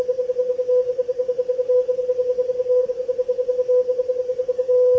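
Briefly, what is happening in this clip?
A VLF time-signal transmission on 25 kHz, which the uploader tentatively takes for RJH-86, received on a shortwave/VLF software radio in CW mode and heard as a steady beat tone of about 500 Hz. The tone is keyed in rapid short pulses.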